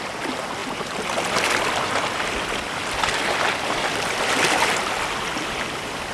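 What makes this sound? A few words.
waves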